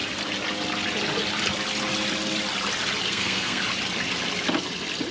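Water rushing and splashing in a boat's livewell as a catfish is put in and swims; the rush stops abruptly near the end.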